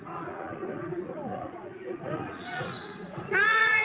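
Voices calling out in a large echoing gym over background chatter, with one loud, high-pitched shout near the end.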